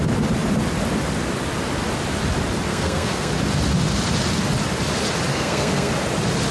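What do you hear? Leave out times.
Thunderstorm: rumbling thunder over steady heavy rain.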